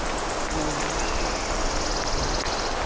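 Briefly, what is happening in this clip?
Songbirds singing in the forest.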